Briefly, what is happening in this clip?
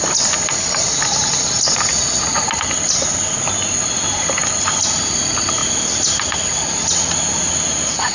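Insects calling steadily at a high pitch, a continuous outdoor insect chorus, with scattered short clicks throughout.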